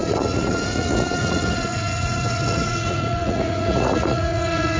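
Steady whine of a homemade plastic-bottle RC boat's 1000 KV brushless motor and propeller running at speed, with gusts of wind noise on the microphone.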